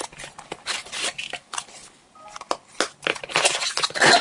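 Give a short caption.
Cardboard packaging being opened by hand: paper seal stickers peeled off and the box unfolded, heard as faint scattered clicks and scratches.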